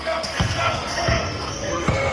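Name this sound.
basketball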